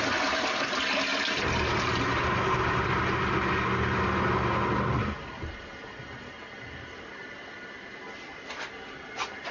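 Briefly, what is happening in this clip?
Upflush toilet being flushed.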